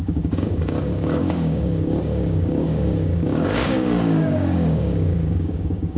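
Yamaha MT-15's 155 cc single-cylinder four-stroke engine revving loud through an Akrapovic full-system exhaust: repeated throttle blips rising and falling in pitch, the highest about three and a half seconds in, dropping back to a pulsing idle near the end.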